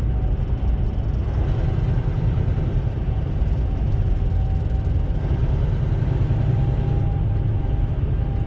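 Steady low rumble of engine and road noise inside a semi truck's cab, cruising on the highway at about 55 mph.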